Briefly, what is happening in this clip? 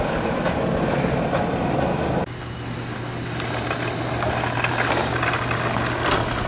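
Child's plastic toy push mower rolling and rattling over grass.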